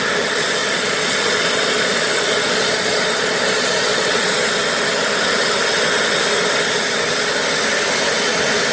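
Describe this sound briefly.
Pratt & Whitney PW500-series turbofans of Cessna Citation business jets running steadily on the ground: a constant jet whine over a hiss, with no change in pitch or level.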